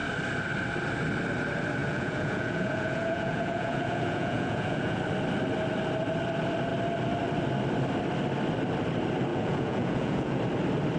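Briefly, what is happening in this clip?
Sotetsu electric train pulling out of an underground station platform: the steady rumble of the cars rolling past.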